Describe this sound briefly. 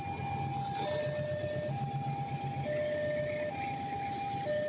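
Railway level-crossing alarm sounding its two-tone ding-dong, alternating a higher and a lower note in a steady cycle, over the low rumble of a passing train.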